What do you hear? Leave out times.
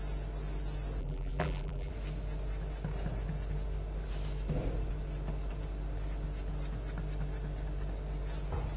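Hands rolling and pressing a log of semolina dough on a granite countertop: soft, irregular rubbing strokes with a few light knocks.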